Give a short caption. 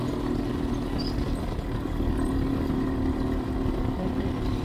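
Motorcycle engine running steadily while riding, heard from a mic inside the rider's helmet over wind and road rumble.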